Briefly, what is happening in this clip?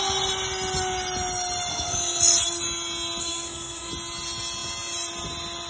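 CNC router spindle running with a steady whine while its engraving bit cuts a groove into a cylinder turning on the rotary axis.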